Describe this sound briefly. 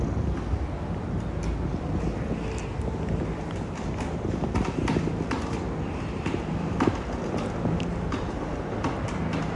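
Maine Coon kitten purring steadily close to the microphone while his father licks and grooms him.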